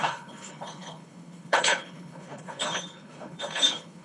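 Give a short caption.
Scattered metal clinks and clanks of hardware being handled on a heavy metal lathe's headstock, coming irregularly.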